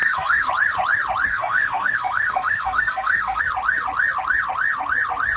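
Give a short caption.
Sheriff's pickup truck siren in fast yelp mode, sweeping rapidly and regularly up and down, growing slowly fainter as the truck moves off.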